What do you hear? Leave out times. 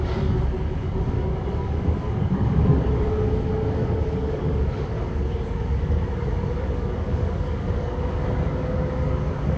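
Inside a TriMet MAX light rail car (Siemens S70) running between stations: a steady low rumble of wheels on track under the whine of the electric traction motors.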